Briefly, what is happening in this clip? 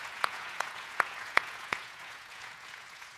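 Audience applauding.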